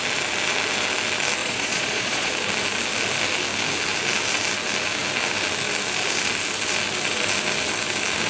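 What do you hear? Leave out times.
Wire-feed welding arc crackling and sizzling steadily as it lays a full-penetration butt weld around a large steel tube.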